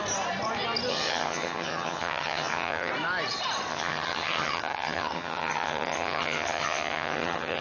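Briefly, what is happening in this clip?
Basketball game in a large hall: many overlapping, indistinct voices of players and spectators, with a basketball bouncing on the court.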